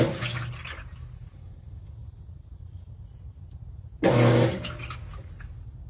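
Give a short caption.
Whirlpool WTW4816 top-load washer in its wash phase.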